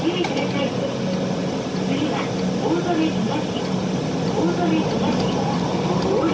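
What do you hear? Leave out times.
City bus running, heard from inside the cabin as a steady low drone.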